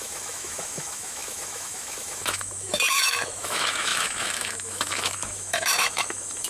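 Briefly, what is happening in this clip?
A steady, high-pitched insect chorus.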